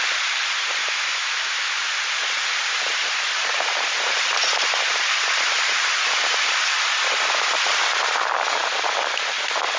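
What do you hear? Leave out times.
Steady hiss of surf on a beach.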